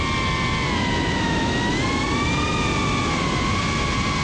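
FPV quadcopter's motors and propellers whining at speed, the pitch drifting gently up and down with the throttle, over a steady rush of propeller and wind noise.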